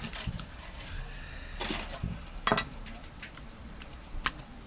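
Kitchen utensils clattering: a few sharp knocks and clinks, the loudest a little past the middle, with a short sharp click near the end.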